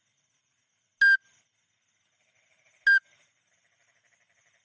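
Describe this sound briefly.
Lure call of the burung bawangan, a rice-field bird: two short rising notes.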